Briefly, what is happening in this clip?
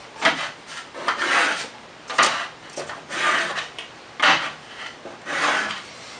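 Metal drywall knife scraping and scoring the face paper off a drywall sheet around a cut hole: irregular short scrapes with a few sharp ticks.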